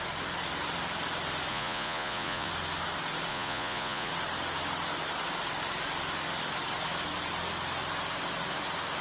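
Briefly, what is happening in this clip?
Steady whirring noise with a low hum from a wall of spinning LED hologram fan displays.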